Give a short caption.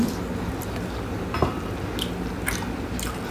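People eating biryani by hand from stainless steel plates: scattered soft clicks and scrapes of fingers on the plates and chewing, over a steady low hum.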